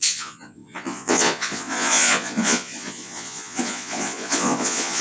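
Cardboard shipping box being handled and its flaps pulled open, with scraping and rustling and a few sharp knocks, the loudest about a second in.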